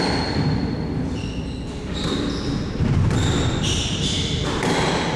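Squash rally: sharp hits of the ball off the rackets and walls, echoing in the court, with short, high squeaks of the players' shoes on the wooden floor.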